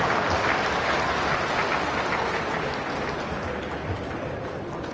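Arena crowd applauding the announcement of a rematch (torinaoshi) in a sumo bout, the applause dying away gradually.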